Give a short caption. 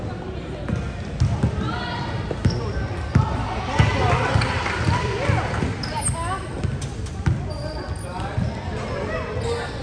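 A basketball being dribbled and bouncing on a gym floor during play, with repeated short knocks. Players' and spectators' voices carry underneath.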